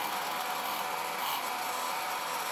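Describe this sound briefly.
Camm3 CNC mill's axis motors running steadily as they move the laser head through an engraving job, changing in tone several times as the moves change, with a fan running.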